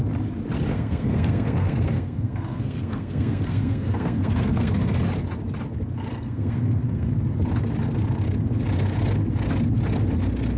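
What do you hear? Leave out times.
Ford Transit minibus on the move, heard inside the cabin: a steady low engine and road rumble, with scattered small rattles and knocks.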